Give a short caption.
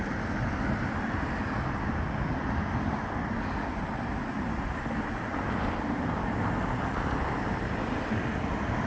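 Steady road traffic noise, a continuous even hum of cars passing.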